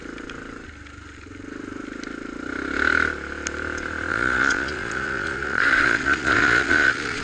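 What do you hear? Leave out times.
ATV engine running while riding, revving up and easing off.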